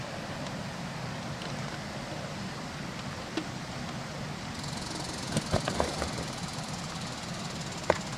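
A few light clicks and taps from hands connecting wires and clips on an electric fence charger, over a steady outdoor hiss that grows brighter about halfway through.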